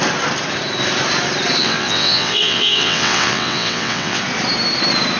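Street traffic running steadily, with two short high horn toots in quick succession about two and a half seconds in.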